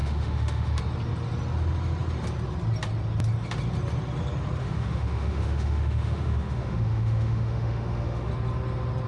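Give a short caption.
Scania OmniDekka double-decker bus heard from the upper deck while under way: a steady low engine drone that changes note as the bus pulls through its gears, with a faint whine rising and falling above it. Scattered short rattles and clicks come from the interior fittings.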